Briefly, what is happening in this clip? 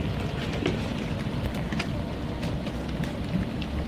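A litter of Goldendoodle puppies lapping and smacking at soft, blended puppy food in a shared pan: a steady crackle of many small wet clicks.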